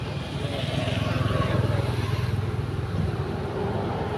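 Steady low drone of a running engine, swelling a little about a second in.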